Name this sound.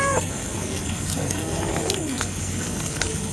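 cat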